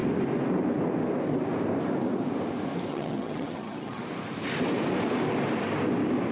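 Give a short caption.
Loud, continuous rolling thunder of a heavy thunderstorm, swelling and easing.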